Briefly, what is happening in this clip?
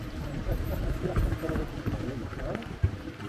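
Water running and splashing steadily from a stone village fountain under the indistinct talk of a group of people.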